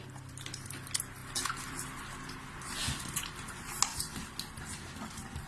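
Puppies suckling at their mother's teats: faint, irregular wet smacks and clicks, a few louder than the rest.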